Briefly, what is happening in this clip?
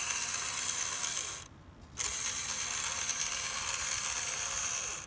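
Geared electric motor of a toy fire truck's ladder boom whirring as it raises and lowers the ladder in four runs.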